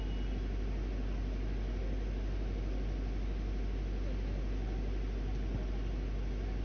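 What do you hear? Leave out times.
A steady low rumble.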